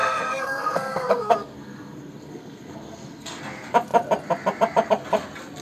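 Aseel rooster crowing, one call of about two seconds, followed a couple of seconds later by a quick run of about nine short clucks.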